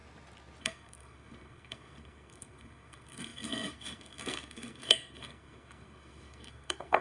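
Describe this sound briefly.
Close-miked chewing and crunching of extra-crispy fried chicken and French fries, with irregular clusters of sharp crunches and short pauses between bites.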